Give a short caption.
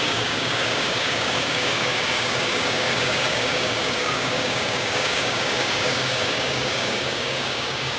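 Steady hiss of background noise with a faint low hum underneath, unchanging throughout, with no distinct events.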